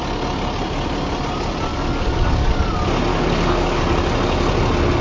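A large truck engine idling with a steady low rumble.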